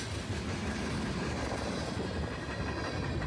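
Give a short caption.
Freight train cars rolling past close by in a steady rumble, the wheels clattering over the rail joints. Faint squealing tones rise and fade now and then.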